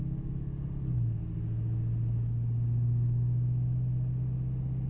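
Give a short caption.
Inside the cab of a Ford F-250, the 6.7 Powerstroke V8 turbodiesel drones steadily at road speed, its pitch stepping up or down several times.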